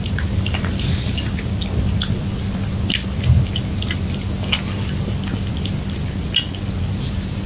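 Three-and-a-half-week-old Bernese mountain dog puppy eating from a bowl: faint, scattered wet smacks and clicks of its mouth, with a few louder ones about 3 and 6.5 seconds in.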